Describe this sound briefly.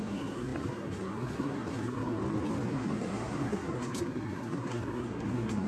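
A car driving: a steady low drone of engine hum and road noise.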